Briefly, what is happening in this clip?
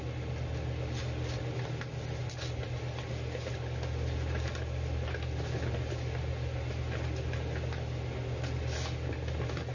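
Wrapping paper crackling and rustling in short, scattered bursts as layers of paper are cut with a box cutter and pulled open, over a loud, steady low hum.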